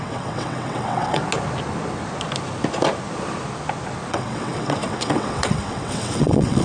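Scattered sharp clicks and taps of a screwdriver working the Phillips head screws of a Honda Metropolitan scooter's plastic floor pan, with a duller knock near the end.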